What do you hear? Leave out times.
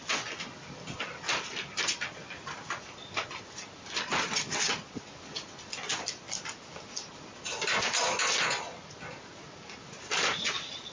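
Kittens scuffling and wrestling on a sheet and cardboard scratcher: repeated short scratchy rustles and claw clicks.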